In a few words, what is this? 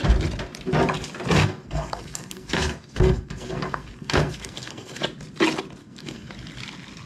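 slime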